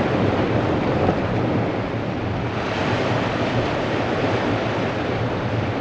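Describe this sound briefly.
Ocean surf breaking and washing over the boulders of a rock wall, a steady rush of water.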